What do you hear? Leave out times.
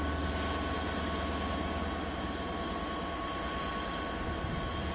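GBRf Class 66 diesel locomotive's two-stroke EMD engine running with a deep drone as it leads a train of open box wagons round a curve.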